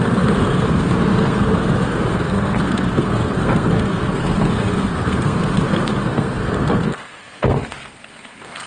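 Rain pattering on a car's windshield and roof, with wet-road tyre noise, heard from inside the moving car. It cuts off suddenly near the end and is followed by a single sharp knock.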